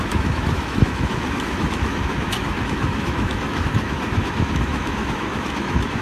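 Engine of a truck-mounted water-well drilling rig running steadily.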